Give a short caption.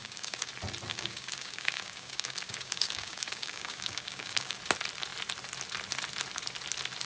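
Beef fried rice sizzling on an electric hot plate, a steady hiss full of fine crackles as the rice on the bottom crisps into a crust.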